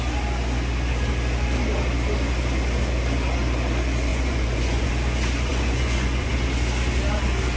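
Busy shop ambience: a steady low hum under a faint murmur of distant voices, with a brief high chirp right at the start.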